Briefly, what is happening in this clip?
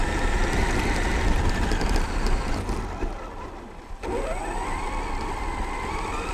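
Electric brushless motor and drivetrain of a Traxxas X-Maxx RC monster truck whining from on board, the pitch rising and falling several times as the throttle is worked.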